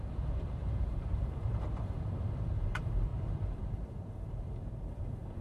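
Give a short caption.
Steady low rumble of a car driving on a snow-covered road, heard from inside the cabin: engine and tyre noise.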